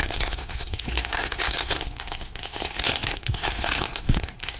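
Shiny foil wrapper of a Topps baseball card pack crinkling and tearing as it is ripped open and crumpled by hand, with dense irregular crackles that cut off suddenly near the end.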